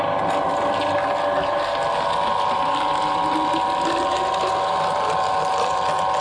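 Twin-shaft shredder running with a steady whine from its drive while its cutter shafts chew into a section of papaya tree trunk, with a dense crackling and crunching of the fibrous trunk being torn apart.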